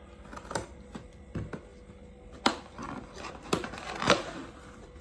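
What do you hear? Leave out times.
Cardboard and paper gift packaging being handled and opened by hand: scattered rustling with a few sharp clicks and taps.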